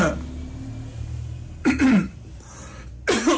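A man coughing in short fits: a cough at the start, another about one and a half seconds in, and a quick double cough near the end.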